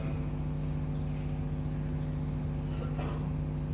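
A steady low hum with evenly spaced overtones over a background hiss, with a faint brief sound about three seconds in.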